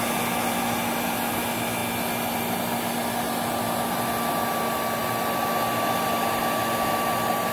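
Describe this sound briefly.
Handheld hair dryer blowing hot air steadily onto a phone's screen.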